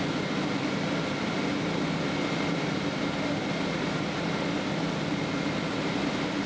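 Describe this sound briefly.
Steady cabin noise inside a Boeing 777-200ER taxiing on the ground: the even rush of the idling jet engines and cabin air-conditioning, with a few constant hums and a faint whine held throughout.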